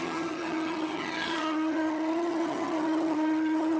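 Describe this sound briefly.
Lightning sprint cars racing on a dirt oval, their engines running at steady high revs.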